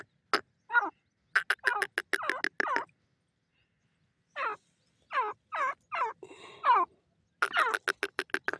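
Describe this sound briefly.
Grey francolin calling: bursts of rapid, sharp chattering notes, some sliding downward in pitch, broken by pauses.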